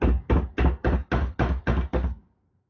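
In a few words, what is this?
mallet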